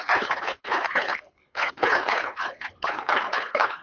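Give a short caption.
Applause: a group of people clapping their hands.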